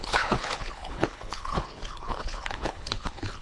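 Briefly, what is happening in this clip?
Close crunching and chewing of frozen shaved ice: a rapid, continuous run of crisp crunches.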